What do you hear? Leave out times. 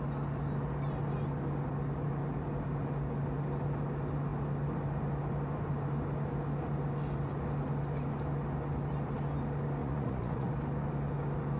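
Airbus A320 jet engine droning steadily in flight, heard inside the cabin over the wing.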